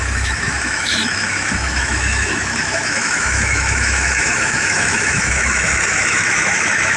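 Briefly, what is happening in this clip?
Tractor-driven paddy thresher running as paddy is fed in.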